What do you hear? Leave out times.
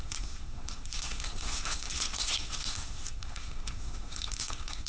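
Plastic foil wrapper of a Pokémon trading card booster pack crinkling under a child's fingers as he works at tearing it open, an irregular run of sharp crackles.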